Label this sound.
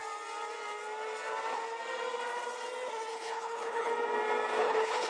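race car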